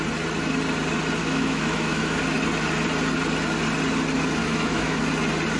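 A portable circular sawmill's gasoline engine, retrofitted from a Volkswagen, running at a steady speed with no cut being made.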